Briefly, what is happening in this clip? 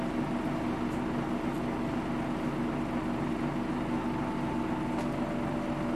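Nissan Diesel Space Runner KL-UA272KAM city bus's diesel engine idling steadily, with an even, unchanging hum.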